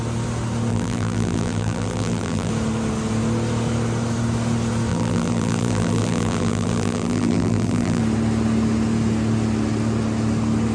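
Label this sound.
jet ski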